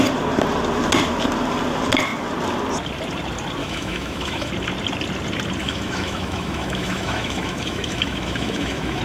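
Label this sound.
water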